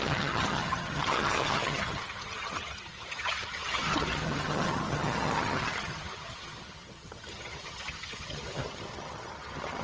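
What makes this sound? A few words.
sea waves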